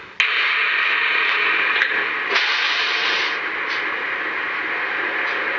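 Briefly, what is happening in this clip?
Lionel GE Evolution Hybrid model locomotive's onboard sound system starting up.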